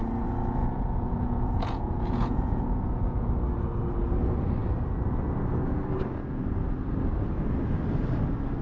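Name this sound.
electric motorcycle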